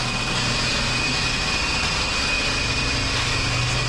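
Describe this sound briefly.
A machine running steadily, with a constant high-pitched whine over a low hum.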